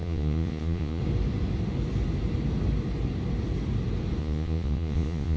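Jet airliner cabin noise on approach: a steady low rumble of the engines and rushing air, with a faint steady tone running through it.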